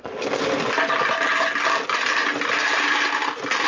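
Spent .30-06 brass cartridge cases being poured into a small wet tumbler, a dense jingling clatter of brass on brass that cuts off suddenly near the end.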